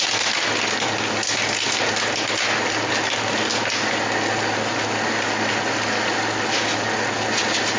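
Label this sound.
simmering pan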